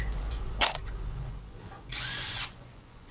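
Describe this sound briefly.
Power tool working on a car in a repair shop.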